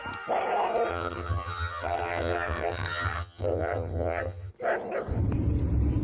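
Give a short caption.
A dog barking and yipping excitedly in a string of bending calls with short breaks while it bites and tugs at sticks.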